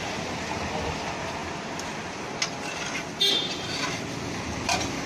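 Metal spatula scraping and tapping on a flat dosa griddle over a steady hiss of street noise. Two sharp clicks come, about halfway and near the end, with a brief high-pitched toot between them.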